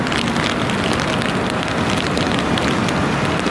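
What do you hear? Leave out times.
Rain pattering, with many sharp drops ticking close by, over the steady rushing of a Boeing 777-300ER on final approach, its GE90 jet engines growing slowly louder as the aircraft nears.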